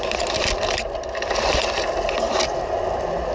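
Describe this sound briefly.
G scale model train running along its garden track, heard from a camera riding on the train: a steady hum of the motor and gearing with the wheels rumbling on the rails.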